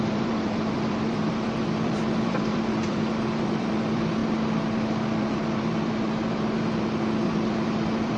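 TIG welding on stainless steel: a steady hiss with a constant low hum from the arc and welding set, with one sharp click just after the start.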